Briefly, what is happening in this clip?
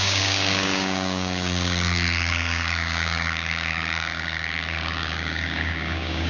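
A Van's RV kit plane's piston engine and propeller on its takeoff run.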